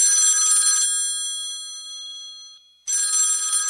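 Old rotary telephone's bell ringing twice for an incoming call: a ring of about a second whose tone dies away slowly, then a second ring about three seconds in.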